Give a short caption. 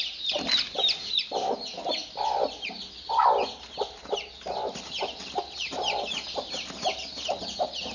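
A brood of chicks peeping constantly in rapid, short, high falling notes, while a hen clucks in a low repeated run.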